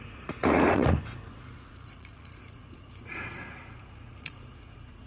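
Handling noise from the recording phone being set down: a brief loud scraping rustle about half a second in, then faint rustling and one sharp click near the end.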